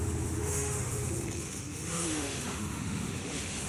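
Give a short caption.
Black-and-yellow mud dauber wasp (Sceliphron caementarium), held between fingers, buzzing its wings in a low droning hum.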